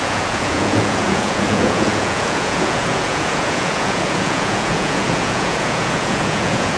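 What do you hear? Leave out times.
Heavy rain pouring steadily: a dense, even hiss.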